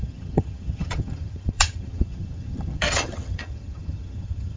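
A few sharp small clicks and taps, a short scraping rustle about three seconds in, and low dull bumps near the end: handling noise at a workbench.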